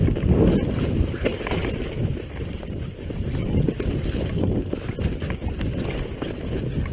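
Downhill mountain bike running fast over a rough dirt trail: a steady rumble of wind and knobby tyres on the ground, with rattling from the bike and a few sharp clacks as it hits bumps.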